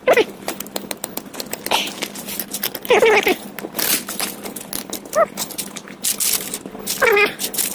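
An unseen animal calls four times in short, wavering calls that bend down in pitch; these are the loudest sound. Between them dry leaves crackle and tick as a small fire is lit in them.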